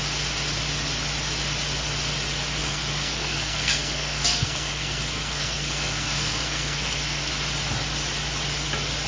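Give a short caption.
Mussels in a spice masala frying in a kadai with a steady sizzle while a wooden spatula stirs them, with a few sharp knocks of the spatula against the pan.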